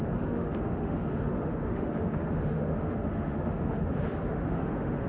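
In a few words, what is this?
distant traffic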